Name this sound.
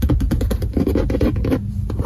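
nail scratching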